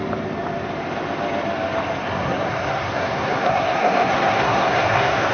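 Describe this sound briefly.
Freshly rebuilt LT1 V8 in a 1996 Chevrolet Impala SS being started.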